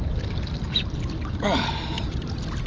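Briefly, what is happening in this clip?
Steady wind and water noise buffeting the microphone, with three short, strained vocal sounds from the angler as he hauls on a heavily loaded fishing rod.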